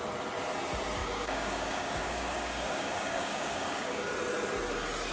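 Hair dryer blowing steadily on the cool setting, stopping near the end.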